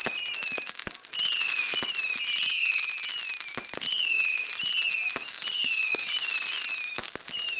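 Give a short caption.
Mass New Year's fireworks: firecrackers and exploding shells banging in rapid, irregular succession.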